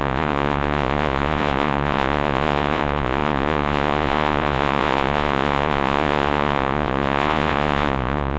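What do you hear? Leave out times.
Motorcycle engine running on the highway and accelerating.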